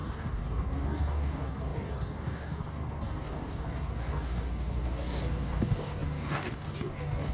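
Boat motor running steadily under way, over a steady rushing noise.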